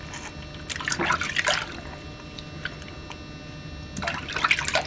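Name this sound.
bath water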